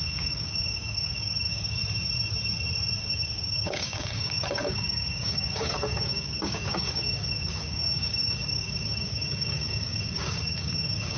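Steady high-pitched insect drone from the forest, holding two even tones, over a low rumble; a cluster of short clicks and rustles comes about three and a half to six and a half seconds in.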